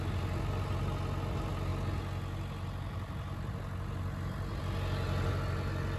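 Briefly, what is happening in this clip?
1991 John Deere 550G bulldozer's diesel engine idling steadily.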